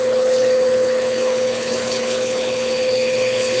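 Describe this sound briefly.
Upright vacuum cleaner running steadily as it sucks up shredded paper and confetti from a shaggy rug.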